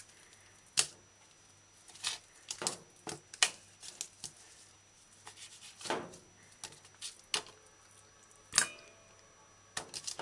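Small kitchen knife trimming raw chicken thigh on a plastic cutting board: irregular short knocks and clicks of the blade against the board, with quiet gaps between.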